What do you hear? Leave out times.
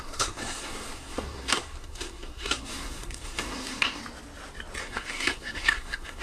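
Carving knife whittling the wooden palm swell of an axe handle: a run of short, irregular slicing and scraping strokes of the steel blade on the wood.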